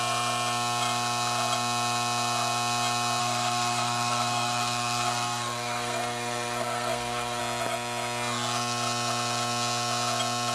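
Homemade three-phase induction motor's stator coils on transformer-iron cores, energised with AC: a loud, steady electrical hum with many overtones. The rotor is only being driven weakly, because the flux must cross the rotor from one coil to the next.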